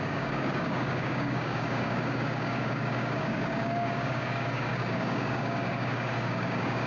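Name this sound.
tractor engine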